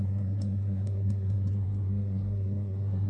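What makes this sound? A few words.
sifter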